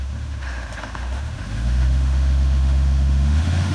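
Engine idling steadily with a low rumble, louder from about one and a half seconds in.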